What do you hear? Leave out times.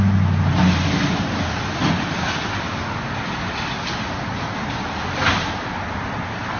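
Road traffic on a city street: cars driving past close by over a steady low engine rumble, with several sharp clanks and bangs.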